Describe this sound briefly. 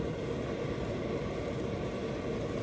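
Chicken patties frying in oil in a nonstick pan, over a loud, steady mechanical drone with a hum, such as a kitchen extractor fan or gas burner. A metal spatula clicks against the pan a few times.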